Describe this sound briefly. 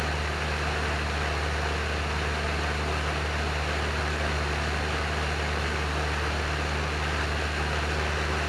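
Cessna 172N's four-cylinder Lycoming engine and propeller droning steadily in cruise, heard inside the cabin as a low, even hum under a constant rush of air noise.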